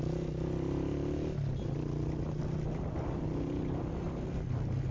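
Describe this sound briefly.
Honda 125 motorcycle's single-cylinder four-stroke engine running steadily under way.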